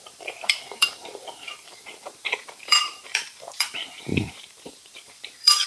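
A spoon clinking and scraping against a bowl while stew is scooped and eaten: several light, separate clinks, the sharpest about two and a half seconds in and just before the end.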